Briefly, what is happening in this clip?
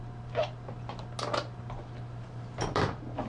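Handling noise: a few separate sharp clicks and knocks as hard items are picked up and put down.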